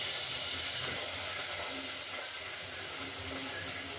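Steady hiss of a lidded aluminium pot cooking on a gas stove burner, turning a little brighter about a second in.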